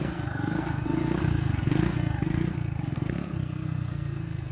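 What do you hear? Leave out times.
Small motorcycle engine revving up and easing off over and over, with several loud swells, as the rider lifts the front wheel in wheelies. A few sharp clicks and knocks are heard along the way.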